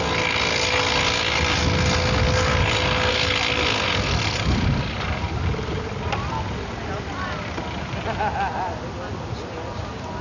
noon ambience at the canal, a makeshift boat drifting - running its engine occasionally to change position, tourist boat passes by, swans taking off flapping their feet in the water